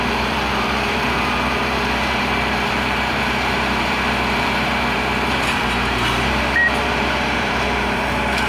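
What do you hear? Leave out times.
Diesel engines of rail-mounted track maintenance machines running steadily.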